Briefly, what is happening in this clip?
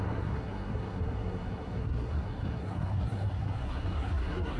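Road traffic passing close by: engines of cars, motorbikes and a bus running.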